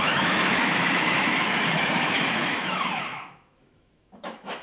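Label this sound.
food processor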